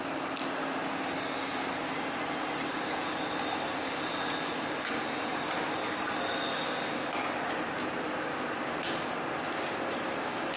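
Light clicks and knocks of a film roll on its metal shaft and plastic end holders being handled and seated in a tray sealer's roll mount, the sharpest about nine seconds in, over a steady background hiss.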